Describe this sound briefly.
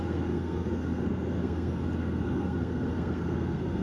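Steady cabin drone of a Bombardier Dash 8-400 turboprop airliner in cruise: a strong, constant low propeller hum under a broad rush of engine and airflow noise.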